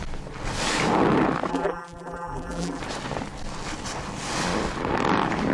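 Large black car wash sponge soaked with shampoo being squeezed by hand, giving wet squelches and sudsy sloshing. The two biggest squeezes come about half a second in and about four and a half seconds in, with a lighter one between them.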